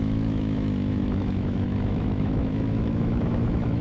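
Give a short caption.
Motorcycle engine running while being ridden, heard from the rider's seat.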